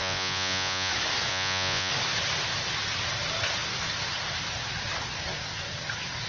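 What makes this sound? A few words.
ambient noise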